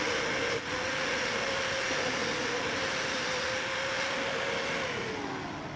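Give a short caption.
Electric angle grinder running.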